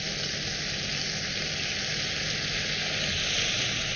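Cabbage sizzling in hot butter and olive oil in a stainless steel sauté pan as a splash of water hits the hot fat and boils off into steam, a steady hiss.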